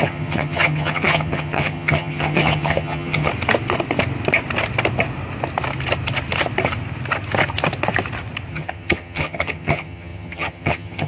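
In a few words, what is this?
spoon stirring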